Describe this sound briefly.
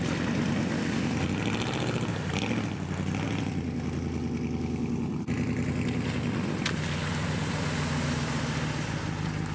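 Lifted Chevy Silverado Z71 pickup's engine running and revving up and down as it drives across sand and shallow river water on mud tyres.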